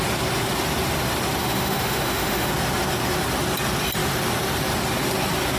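Steady low mechanical hum, with a light clink of the metal spoon against the plate a little after three and a half seconds in.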